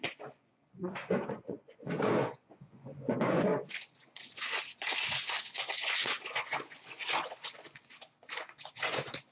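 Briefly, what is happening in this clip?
Boxes and packs of Upper Deck Premier hockey cards being handled and torn open.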